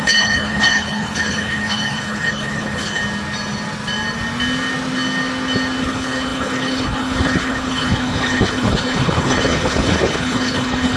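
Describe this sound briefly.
Diesel engine of a rail maintenance-of-way track machine running steadily.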